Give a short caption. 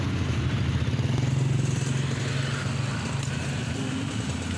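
A motorcycle passing close by on the street.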